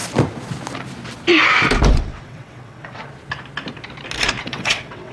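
An interior door closing with a thud about two seconds in, then a few light clicks as its lock and handle are turned.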